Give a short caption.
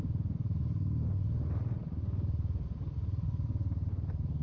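Motorcycle engine running steadily at cruising speed, heard from the rider's seat with heavy wind rumble on the microphone.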